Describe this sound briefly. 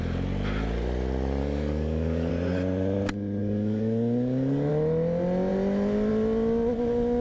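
Sportbike engine pulling away from low revs.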